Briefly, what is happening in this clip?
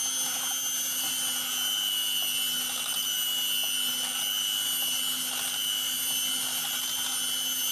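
Electric hand mixer running steadily as it beats a runny egg-and-oil cake batter.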